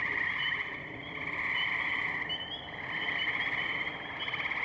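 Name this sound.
tree frogs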